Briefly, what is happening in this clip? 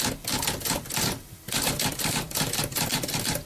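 Typewriter typing.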